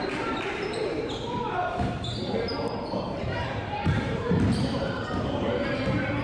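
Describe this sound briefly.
Basketball being dribbled on a gym floor, with scattered voices of players and spectators echoing in the hall.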